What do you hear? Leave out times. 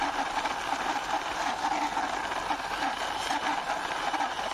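Plastic toy car's wheels rolling and grinding over rough stone, a steady scraping noise with no break.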